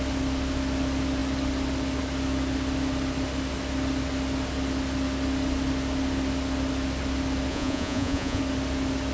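Steady hum of reef-aquarium pumps running, a constant low tone over a faint hiss.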